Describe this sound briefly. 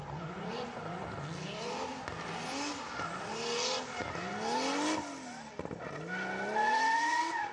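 Drift car engines revving hard, their pitch rising and falling again and again, with tyres squealing as the cars slide through the course.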